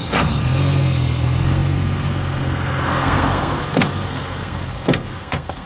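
A vehicle engine running steadily with a low hum that fades a little. Several short sharp clicks come over the last three seconds.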